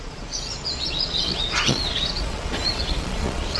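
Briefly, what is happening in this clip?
Birds chirping over a low steady rumble that fades in.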